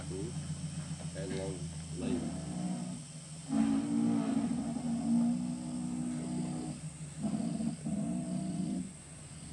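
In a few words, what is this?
car engine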